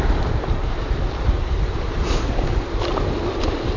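Wind buffeting a GoPro action camera's microphone while cycling: a loud, steady, low rumble with a few faint ticks.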